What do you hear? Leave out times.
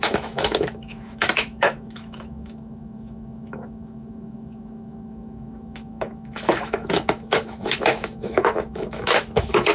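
Plastic water bottle being handled, with sharp clicks and crinkles of the thin plastic and its cap. They come in two spells of rapid clicking with a quiet stretch between, while the bottle is drunk from.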